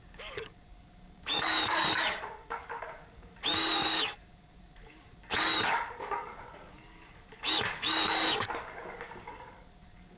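Small electric motors of a homemade robot whirring in four short bursts, each well under a second to about a second long, as the robot is driven in short spurts.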